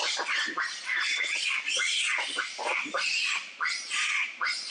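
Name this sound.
monkey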